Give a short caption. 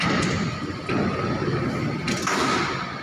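A sharp bang.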